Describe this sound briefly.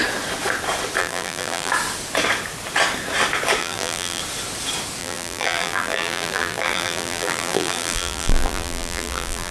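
Hook knife paring a shallow hollow in an oak blank: short, irregular scraping cuts of the blade across the wood grain.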